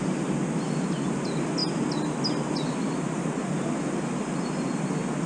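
Steady outdoor background noise with a small bird calling: a quick run of short, high whistled notes, each dropping at the end, between about a half and two and a half seconds in.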